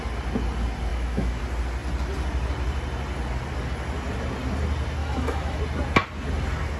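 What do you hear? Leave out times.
A steady low rumble.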